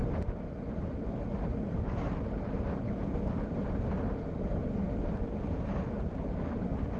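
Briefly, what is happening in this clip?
Rushing wind buffeting the microphone, with a steady rolling rumble and hum from the tyres on pavement, during a fast downhill descent.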